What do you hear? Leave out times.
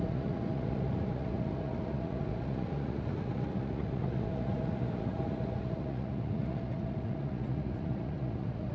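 Boeing 777-200 cabin noise during liftoff and initial climb: the twin engines running at takeoff thrust under a steady rushing noise, with a steady whine on top.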